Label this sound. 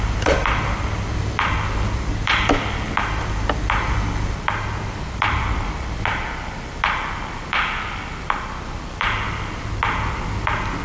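jeep engine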